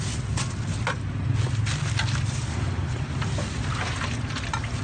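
A steady low engine rumble runs throughout, with scattered short clicks and crinkles on top.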